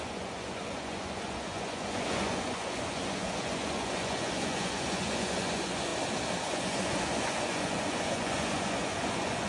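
Muddy floodwater rushing fast down a narrow concrete channel, a steady, dense rush of water.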